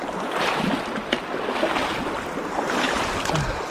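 Waipakihi River running steadily over its stony bed, with a couple of brief sharper sounds in the water.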